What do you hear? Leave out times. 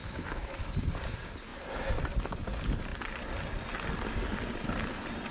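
Trek Fuel EX 8 XT full-suspension mountain bike rolling down a dirt and gravel trail: tyre noise over the ground, knocks and rattles of the bike over roots and stones, and wind buffeting the microphone.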